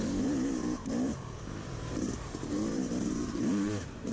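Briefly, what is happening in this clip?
A 250 dirt bike engine being ridden hard, revving up and down over and over as the throttle is opened and closed, with the bike's chassis clattering underneath.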